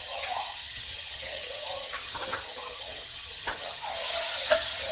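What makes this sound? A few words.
frying butter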